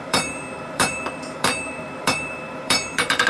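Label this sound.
hammer and anvil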